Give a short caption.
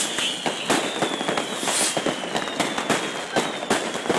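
Fireworks going off in large numbers: a dense, irregular stream of bangs and crackles from rockets and firecrackers. Over them run a few short high hisses and thin high whistles that fall slowly in pitch.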